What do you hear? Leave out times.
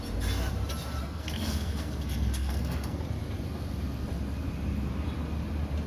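Heavy excavator diesel engines running with a deep, steady rumble.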